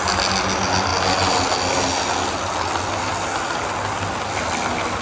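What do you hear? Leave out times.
HO-scale model train's Garib Rath coaches rolling past on the track: a steady rolling rattle of wheels on the rails over a low hum.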